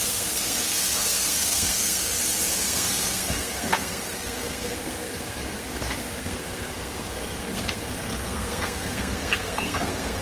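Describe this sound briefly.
DR class 41 steam locomotive 41 1144-9 hissing steam while standing.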